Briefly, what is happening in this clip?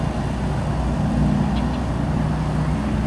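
Cessna 172's single piston engine and propeller running at low idle power as it taxis, a steady drone with a constant low hum.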